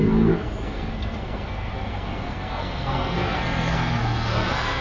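A motor vehicle passing on a city street. Its engine hum and tyre noise swell toward the end.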